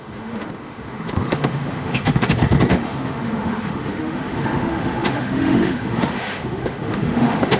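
Hands working at a car's body panels: a quick run of sharp clicks and knocks about two seconds in and another cluster near the end, over a low steady vehicle rumble.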